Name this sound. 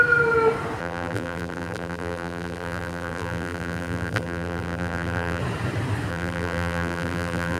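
siren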